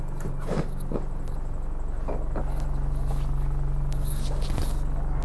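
A bus engine running with a steady low hum, heard from inside the passenger saloon. It gets a little louder about halfway through, and a few short knocks and clicks sound in the first half.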